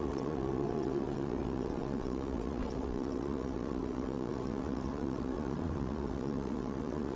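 A car driving along a town road, heard from inside the cabin: steady engine and tyre rumble.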